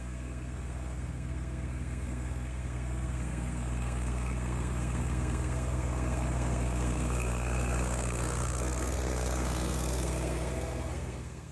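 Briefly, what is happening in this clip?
John Deere 1025R sub-compact tractor's three-cylinder diesel running steadily with its 54-inch mid-mount mower deck cutting tall grass, growing louder as the tractor comes closer.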